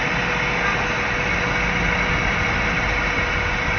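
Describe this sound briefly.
Handheld gas brazing torch on a yellow gas cylinder burning with a steady hiss as it heats copper pipe on an air-conditioner condenser coil. A faint steady hum sits underneath.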